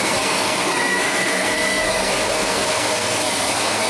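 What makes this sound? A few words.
vacuum cleaner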